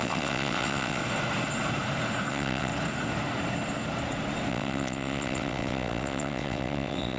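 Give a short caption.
A train running past on the rails.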